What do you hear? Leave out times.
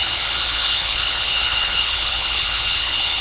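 Handheld power tool running steadily at speed with a high whine, working in a bowling ball's thumb hole to open up a fit that felt a little tight.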